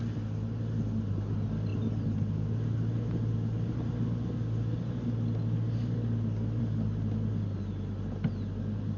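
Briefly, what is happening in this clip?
Vehicle engine running with a steady low hum while driving slowly along a rough dirt road.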